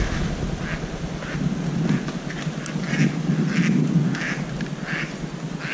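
A large flock of mallards, just flushed off the water, quacking at a distance: a steady run of short quacks, roughly one or two a second. A single sharp click near the middle.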